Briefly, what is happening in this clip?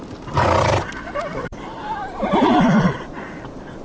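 An animal calling.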